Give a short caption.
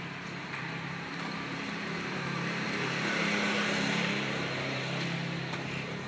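Motor vehicle engine passing close by.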